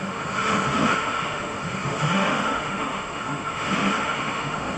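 Small waves lapping on a pebbly shoreline: a steady rushing that swells about every second and a half.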